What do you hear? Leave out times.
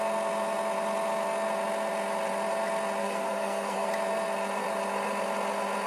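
About a dozen sharp metal clicks and knocks from steel hand tools working a small ball bearing and the armature shaft.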